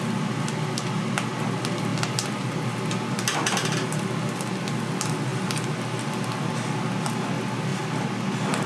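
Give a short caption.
Chicken feet sizzling over a charcoal grill, with scattered sharp crackles over a steady hum.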